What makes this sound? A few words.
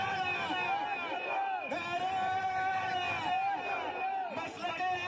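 singing voice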